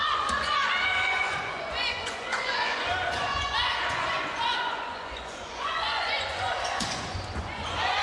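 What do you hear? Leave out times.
Indoor volleyball rally in a large sports hall: sharp slaps of the ball being struck over a packed crowd's shouting and cheering.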